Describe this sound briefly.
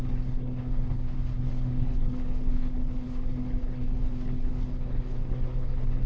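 Steady drone of a Beechcraft G58 Baron's two six-cylinder Continental IO-550 engines and propellers, heard inside the cockpit in flight: a low hum with a few steady tones above it.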